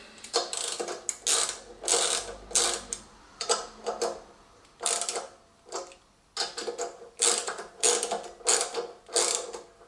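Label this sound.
ratchet wrench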